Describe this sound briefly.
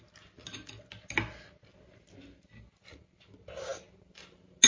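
Metal spoon scraping and clinking against a small glass bowl while scooping up raita, in irregular strokes.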